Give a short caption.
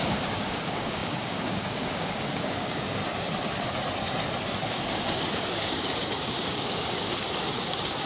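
Waterfall: water cascading over boulders, a steady loud rushing.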